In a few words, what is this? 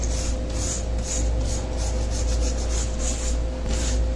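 toothbrush scrubbing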